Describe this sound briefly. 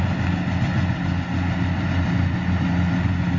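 Yanmar AW70V rice combine harvester's diesel engine running steadily while the machine harvests.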